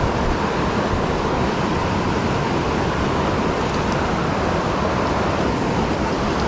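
Steady rush of a small creek's flowing water.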